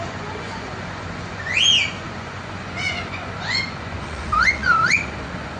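Indian ringneck parakeet giving about five short whistles that glide up and down in pitch: a rising-and-falling one about two seconds in, and a quick swooping pair near the end.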